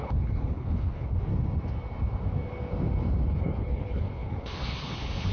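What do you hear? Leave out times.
B-1 Lancer bomber's jet engines running loud and steady, a high whine over a deep rumble.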